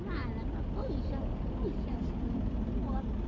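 A vehicle engine running steadily at idle, a continuous low rumble, with faint murmured voices over it.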